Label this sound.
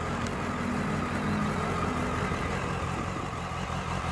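motorcycle engine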